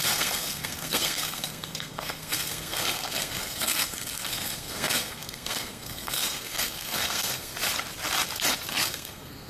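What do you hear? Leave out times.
Dry leaf litter crunching and crackling under footsteps and shuffling, in an irregular run of short crackles.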